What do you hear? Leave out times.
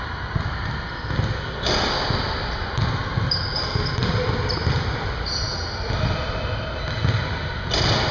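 Basketballs bouncing and thudding on a hardwood gym floor at an irregular pace, with occasional short high sneaker squeaks, in a large gym.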